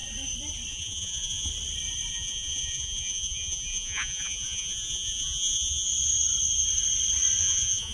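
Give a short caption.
Forest insects droning in several steady, high-pitched bands.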